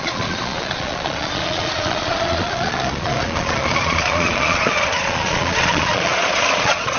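Several radio-controlled racing catamarans running at speed together. Their motors give a whine that slowly rises and falls in pitch as they pass, over a steady hiss.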